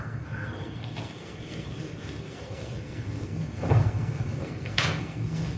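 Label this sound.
blackboard eraser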